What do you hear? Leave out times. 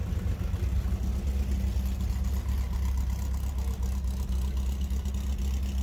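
Volkswagen Baja Bug's exposed air-cooled engine idling steadily and loud at close range.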